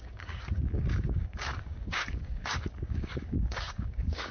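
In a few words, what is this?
footsteps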